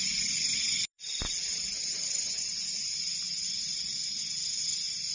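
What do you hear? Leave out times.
Steady, high-pitched chirring of night insects such as crickets.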